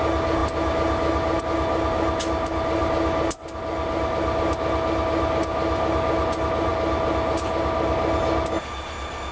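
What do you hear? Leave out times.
Conrail freight train rolling past, its boxcar wheels on the rails giving steady high squealing tones over a rhythmic low rumble.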